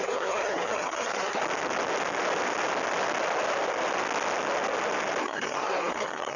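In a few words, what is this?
iceboat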